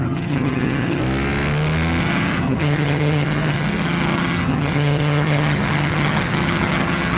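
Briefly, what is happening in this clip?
150 cc kart engine heard from onboard at racing speed, very loud. The revs fall into corners and climb out of them.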